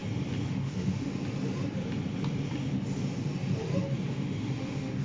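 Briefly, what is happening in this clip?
Steady low background hum and hiss, with a few faint mouse clicks.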